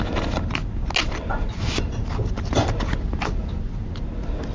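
Pokémon trading cards being handled: slid past one another and squared up into a stack, giving a string of light clicks and snaps, the sharpest about a second in.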